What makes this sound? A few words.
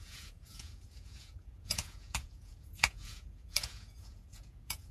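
spoon and bowl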